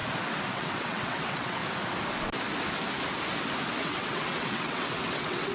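Upper Marr Branch Falls, a waterfall, pouring with a steady, loud rush of water.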